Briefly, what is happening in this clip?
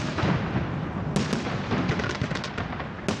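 Aerial fireworks castillo.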